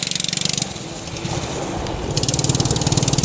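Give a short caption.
Small gas engine of a quarter-scale RC Silverado truck running and pulling hard as it drives across dirt.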